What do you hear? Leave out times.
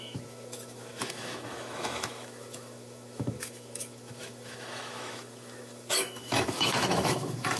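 A steel ruler and a half-moon leather head knife clinking and tapping on a work table, with a few short ringing metal clinks.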